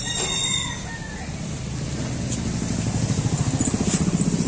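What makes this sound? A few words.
rooster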